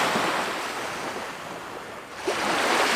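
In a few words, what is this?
ocean waves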